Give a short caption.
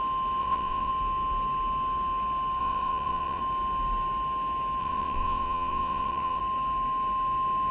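NOAA Weather Radio warning alarm tone: a single steady beep near 1 kHz (the 1050 Hz alert tone) through a Midland weather radio's small speaker.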